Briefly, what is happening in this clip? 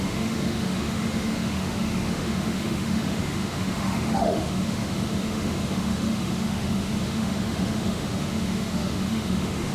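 CNC milling machine running with a steady low hum after the thread-milling cut has ended, the tool withdrawn from the work.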